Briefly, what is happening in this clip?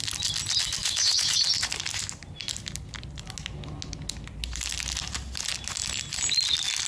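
Shiny wrapper of a Cadbury 5 Star chocolate bar crinkling and tearing as it is peeled open by hand, in three spells of dense crackle.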